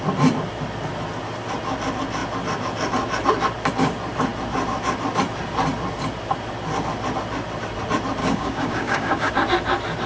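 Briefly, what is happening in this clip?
Steel hand file rasping along the edge of an oak board in rapid back-and-forth strokes, shaping the wood.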